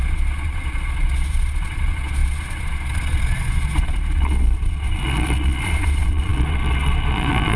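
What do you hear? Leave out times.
ATV engine running under way along a rough trail over a heavy low rumble.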